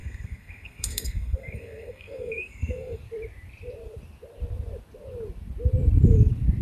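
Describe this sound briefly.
Birds singing.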